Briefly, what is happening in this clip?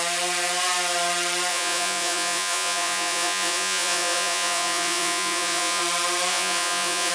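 DJI Phantom 3 Advanced quadcopter hovering close overhead, its propellers giving a steady hum of several even tones that waver slightly in pitch. It is carrying the added weight of a flashlight, which makes it a little louder than usual.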